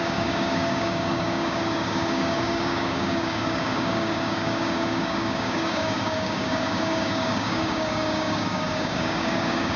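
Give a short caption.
Excavator's diesel engine running steadily under work with a droning, whining tone.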